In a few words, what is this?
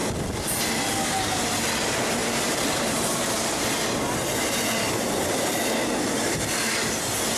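freight train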